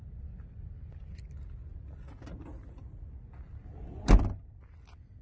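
Low rumble of handling and wind on the microphone with a few light clicks, then one loud thump about four seconds in as the Yugo 55A's hatchback tailgate is shut.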